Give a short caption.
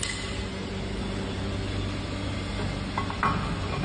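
Steel machine parts clinking and knocking as a long shaft is worked into a metal housing by hand with a bar: a few light clicks.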